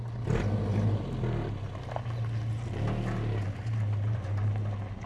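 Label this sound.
pickup truck engine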